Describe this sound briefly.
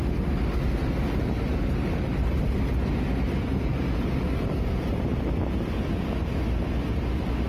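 Steady road and engine noise heard from inside a moving vehicle: a deep, even rumble with wind noise over it.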